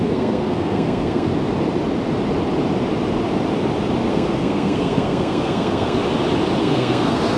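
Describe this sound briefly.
Ocean surf washing steadily on a beach, with wind buffeting the microphone.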